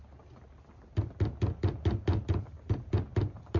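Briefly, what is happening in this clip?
Large knife chopping grilled dried fish on a thick round wooden chopping block.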